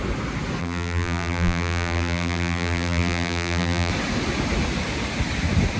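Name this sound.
wind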